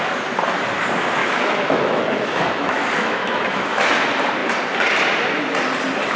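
Ice hockey game noise in an arena: a steady, loud rush of sound with a few scattered knocks, swelling louder several times in the second half.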